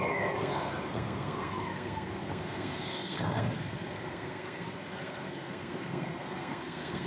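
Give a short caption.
Coreless winder for air bubble film running, with a steady mechanical drone.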